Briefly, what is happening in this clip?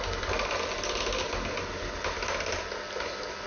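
Electric hand mixer running steadily, its twin beaters whisking a liquid egg mixture in a stainless steel bowl, with frequent clicks of the beaters knocking against the bowl's side.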